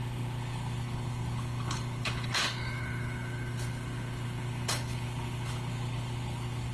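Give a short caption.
Steady low electric hum in a woodworking shop, broken by a few sharp knocks and clicks of wood and tools being handled.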